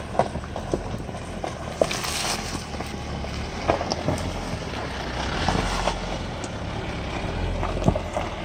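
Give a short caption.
Jeep Wrangler Unlimited crawling slowly over a rocky dirt trail: its engine runs low and steady while the 33-inch tires crunch over gravel, with scattered sharp pops and clicks of stones under the tread.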